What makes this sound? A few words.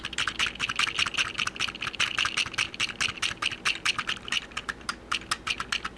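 tapping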